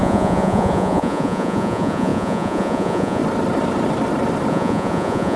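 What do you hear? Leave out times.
Heavy haulage truck engines idling steadily.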